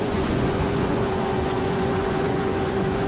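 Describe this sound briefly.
Car engine pulling hard at speed, one steady high note that climbs slowly.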